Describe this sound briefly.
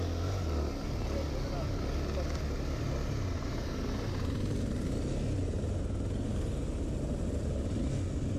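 Police motorcycle engine running as it rides along, with heavy wind rush on the helmet-camera microphone.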